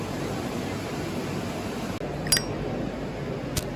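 Steady mechanical hum and hiss of the pumping-engine machinery in a steam engine hall, with two short sharp clicks about halfway through and again near the end.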